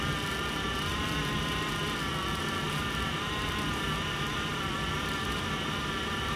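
A steady background hum with a high, buzzing whine that wavers slightly in pitch, like a small motor or appliance running.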